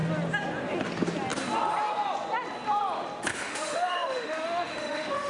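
Sabre fencing action in a large hall: shouting voices, with two sharp knocks about a second and a half and three seconds in.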